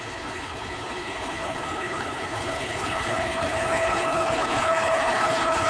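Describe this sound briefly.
E.464 electric locomotive hauling a regional express train of passenger coaches as it approaches and runs alongside, growing steadily louder. A steady whine holds one pitch over the rumble of the train.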